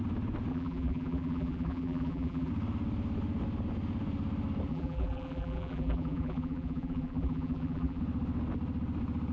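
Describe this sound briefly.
Honda VTX V-twin cruiser engine running steadily at cruising speed, heard from the rider's seat, with road and wind noise.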